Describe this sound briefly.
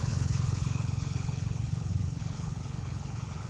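A motor vehicle engine running steadily, slowly growing fainter.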